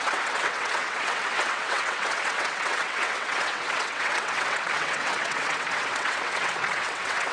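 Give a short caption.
A large audience applauding.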